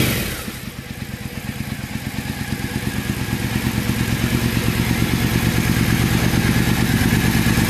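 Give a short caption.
Triumph Speedmaster 865's 865 cc parallel-twin idling steadily.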